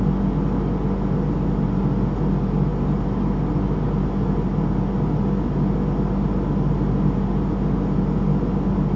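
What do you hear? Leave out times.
A steady low mechanical hum with a faint hiss, unchanging throughout.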